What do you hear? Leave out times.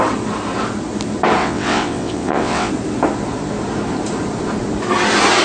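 Chalk on a wood-framed chalkboard: scattered taps and light knocks as letters are written.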